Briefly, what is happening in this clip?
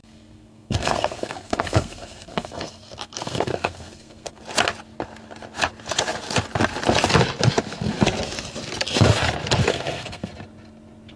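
Cardboard shipping box being opened and a clear plastic blister pack handled.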